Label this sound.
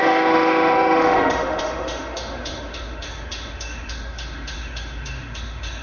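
train horn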